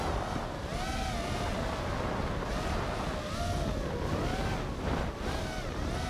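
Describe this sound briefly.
Brushless motors and tri-blade 5-inch props of an FPV racing quadcopter (T-Motor F40 2400KV) whining, the pitch sliding up and down as the throttle changes, over wind noise on the onboard camera's microphone.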